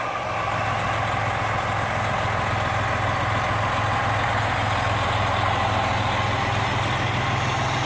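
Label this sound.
truck engine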